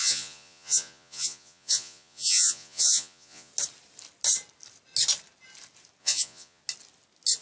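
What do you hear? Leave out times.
A spatula scraping and stirring through a wet minced chicken and mushroom mixture in a pan.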